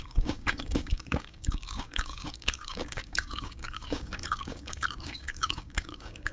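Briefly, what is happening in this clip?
Close-miked chewing and mouth sounds of yukhoe, Korean seasoned raw beef, being eaten.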